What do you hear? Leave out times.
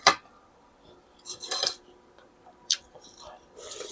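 Eating sounds: a man chewing stewed pork ribs, with scattered short clicks and light clinks of a metal spoon against the plate.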